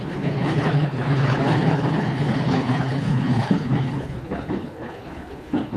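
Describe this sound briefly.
Train running, heard from inside the carriage.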